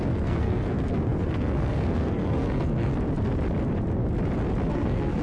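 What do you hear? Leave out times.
Wind buffeting the microphone of a camera on a moving motorcycle, a loud, steady rush with the motorcycle's running and road noise mixed in beneath it.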